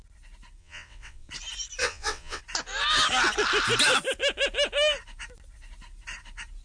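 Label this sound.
laughter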